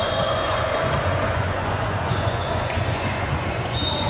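Basketball game sounds in a gym: the ball bouncing on the court amid steady voices of players and spectators, with a brief high tone near the end.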